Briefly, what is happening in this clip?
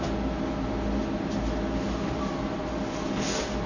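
Steady mechanical hum of room tone, made of several low steady tones.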